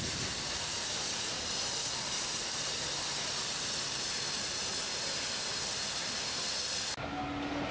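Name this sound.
steam locomotive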